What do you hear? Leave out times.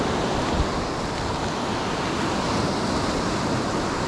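Ocean surf breaking and washing up a beach, with wind buffeting the microphone.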